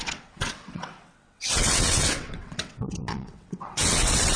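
Cordless impact driver driving screws through a metal bracket into a chair's plywood seat, in two short rattling bursts, the first about two seconds in and the second near the end. Light clicks and handling noise come between them.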